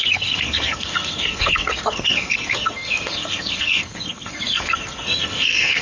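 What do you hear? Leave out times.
A pen of young chickens peeping and clucking nonstop, many high, falling cheeps overlapping. A few sharp knocks stand out along the way.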